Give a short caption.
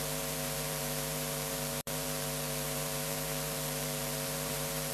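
Steady electrical mains hum of several buzzing tones over a hiss from an open microphone and sound-system line.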